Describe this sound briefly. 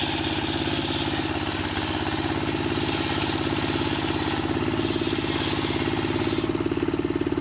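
Dongfeng single-cylinder diesel engine running steadily, driving a circular saw.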